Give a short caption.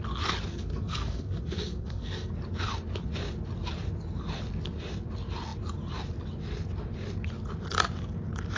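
Chewing pieces of red brick close to the microphone: a steady run of gritty crunches.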